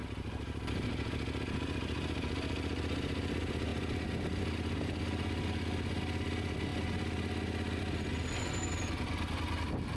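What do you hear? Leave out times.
Yamaha Super Ténéré's 1200 cc parallel-twin engine running at low road speed as the loaded bike rolls slowly along a dirt street, a steady low drone whose note shifts a little a few times.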